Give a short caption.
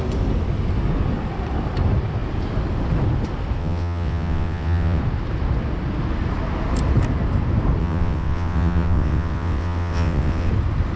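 Wind rumbling over the microphone of a camera riding on a moving bicycle, a steady low rumble with faint clicks now and then.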